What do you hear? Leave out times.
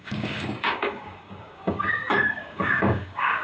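Clicks and knocks of metal bicycle wheel parts, hub, axle and nut, being handled and fitted onto a stand, about half a dozen sharp ones.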